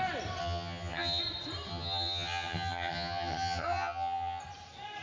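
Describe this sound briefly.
Basketball game in a gym: the ball bouncing on the hardwood court and sneakers squeaking, mixed with voices of players and spectators echoing in the large hall.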